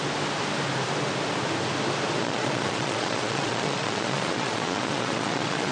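Steady hiss of wet street ambience with a faint low hum, like idling vehicle engines, running underneath; no sudden sounds stand out.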